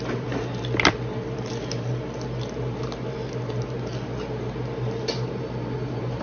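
Close-miked chewing and mouth noises of someone eating fried chicken wings fast, with small wet clicks and a sharper click about a second in and again near five seconds. A steady low hum runs underneath.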